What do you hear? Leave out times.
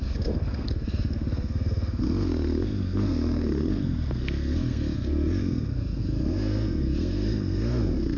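KTM dirt bike engine running under way, its revs rising and falling constantly as the bike is ridden over a rough, rutted trail.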